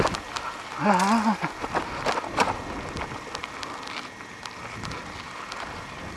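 Wind on the microphone briefly, then a short wavering hum from a person's voice about a second in, followed by scattered light clicks and ticks.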